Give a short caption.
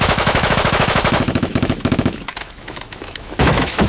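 Automatic gunfire in a film soundtrack.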